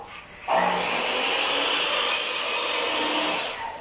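Electrical wire being drawn through a conduit in a wall chase: a steady rubbing, scraping noise of about three seconds, after a short knock at the start.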